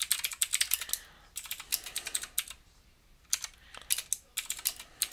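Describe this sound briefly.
Typing on a computer keyboard.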